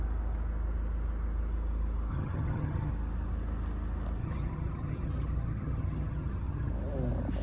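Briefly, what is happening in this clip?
A Skoda Octavia's engine idling steadily, heard from inside the cabin, with a few faint clicks.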